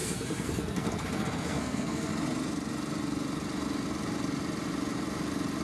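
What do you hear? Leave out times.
Semi truck's diesel engine idling steadily close by, a deep rapid rumble.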